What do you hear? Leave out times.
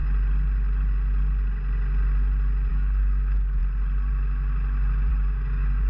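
Racing sidecar outfit's engine idling steadily: a loud, unchanging low rumble with no revving.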